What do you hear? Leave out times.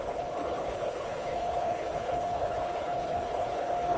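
TIG welding arc running steadily, a hiss with a thin high tone, while filler rod is fed into the puddle on a vertical-up joint.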